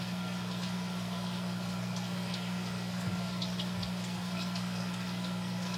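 Aquarium filter running: a steady low hum with water trickling and dripping, small splashes and drips scattered through it.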